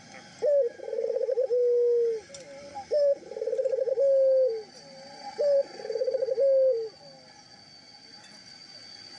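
Puter (Barbary dove) cooing three times, about two and a half seconds apart: each coo is a sharp opening note, a rolling trill and a held low note. A faint steady high whine runs under the last part.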